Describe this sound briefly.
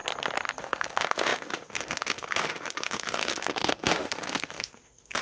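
Plastic snack bag of Oishi Prawn Crackers crinkling and rustling as it is handled and pulled open.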